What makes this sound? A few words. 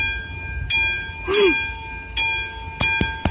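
crossing bell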